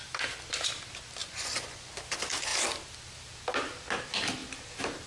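Handling noise as a PoE power injector and its cables are lifted and moved about in a cardboard box with foam packing: a dozen or so scattered light clicks, taps and rustles, unevenly spaced.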